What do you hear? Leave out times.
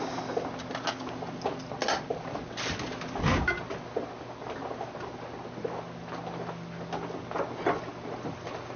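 Scattered light clicks and taps of a plastic cassette shell being handled and set in place on a drill press table.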